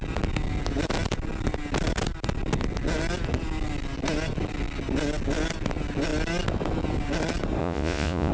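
Kawasaki KX85 two-stroke motocross engine revving up and down over and over as the bike is ridden, with heavy wind buffeting on the microphone.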